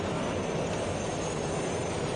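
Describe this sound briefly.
Scale model silo plant's conveyor belt running while gravel pours off it into the metal tipper bed of an RC dump truck, over a steady exhibition-hall din.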